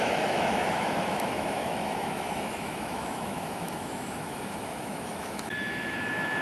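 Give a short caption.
Boeing 737-900ER's CFM56 jet engines on landing approach passing low overhead.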